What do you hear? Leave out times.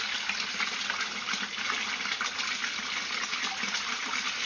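Steady rush and splash of running water into a goldfish pond.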